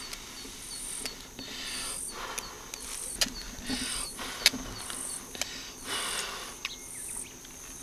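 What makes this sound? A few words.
insects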